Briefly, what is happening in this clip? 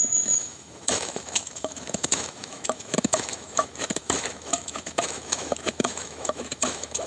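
Tonife Nova fixed-blade knife whittling a wooden stick: quick, irregular scraping strokes and clicks as the steel edge shaves and cuts into the wood.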